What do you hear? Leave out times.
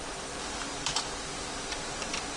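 Computer keyboard keys typed in short, irregular runs of clicks with pauses between them, over a steady low background hum.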